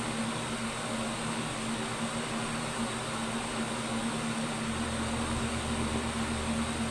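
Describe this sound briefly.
A steady mechanical hum with a strong low tone.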